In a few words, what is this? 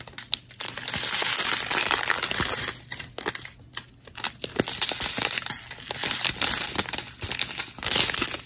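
plastic bag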